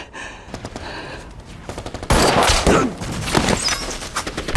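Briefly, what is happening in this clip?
Film battle sound.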